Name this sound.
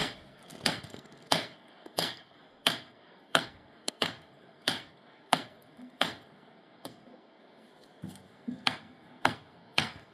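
impacts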